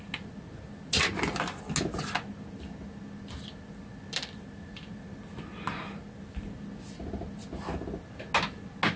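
Scattered light clicks and taps of a small TP4056 charging board and hookup wires being handled and set down on a workbench, a few sharp ones about a second in, around two seconds and near the end.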